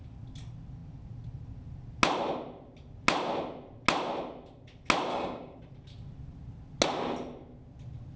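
Five shots from .22 Walther GSP target pistols, heard from downrange, fired at an uneven pace about a second apart with a longer gap before the last. Each crack echoes briefly in the range.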